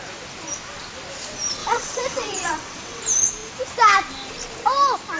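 Children's voices calling and chattering in short rising and falling bursts, with a few brief high-pitched chirps in between.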